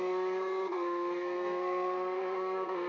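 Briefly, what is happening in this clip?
Race car engine running hard on a hillclimb.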